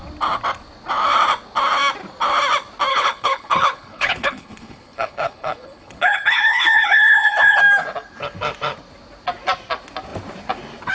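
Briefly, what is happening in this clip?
Backyard chickens clucking in short, repeated runs of calls.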